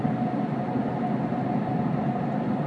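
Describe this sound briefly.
Steady hum of a car heard from inside the cabin, a low engine and road drone with a few faint clicks.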